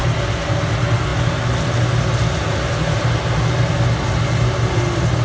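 Steady low hum and hiss of a restaurant kitchen's gas range and ventilation running under a pan of bananas in caramel flambéed with rum.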